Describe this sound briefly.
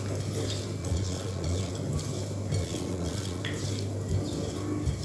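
Sliced shallots, garlic and chilies being mixed by hand with shrimp paste, salt and a little oil in a glass bowl: soft rustling with a few light clicks, over a steady low hum.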